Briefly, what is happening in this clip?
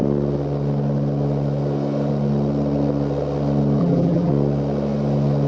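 Ilyushin Il-18's four turboprop engines and propellers droning in flight, heard inside the cabin: a steady chord of low tones that slowly swells and fades as the propellers beat against each other.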